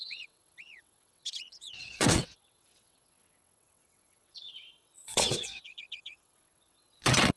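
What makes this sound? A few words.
toy objects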